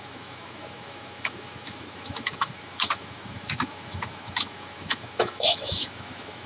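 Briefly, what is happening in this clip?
Computer keyboard keystrokes and clicks, sparse and irregular with pauses between, faint overall.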